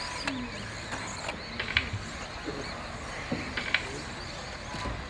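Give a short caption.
1/10-scale electric off-road RC buggies racing on a dirt track: a steady whir of motors and drivetrains, with a few sharp clacks.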